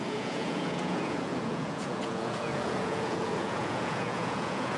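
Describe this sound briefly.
Road noise that grows steadily louder, with traffic passing and the rumble of a hand-pushed wooden cart's hard wheels rolling over paving tiles.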